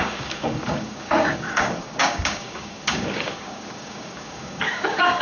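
A run of knocks and bumps on a white-framed stage platform as a man climbs onto it and hangs from its poles, with a voice coming in near the end.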